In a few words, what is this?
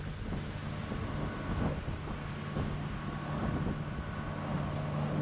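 outboard motor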